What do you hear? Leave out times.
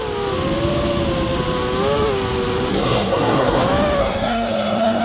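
Fury FPV racing quadcopter's motors and propellers whining, heard from the on-board camera. Several pitches slide up and down together with the throttle.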